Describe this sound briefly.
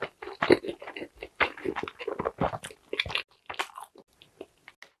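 Chewing a crisp pan-crust pepperoni pizza close to a clip-on mic: runs of crunchy bites and chewing, broken by a couple of short pauses.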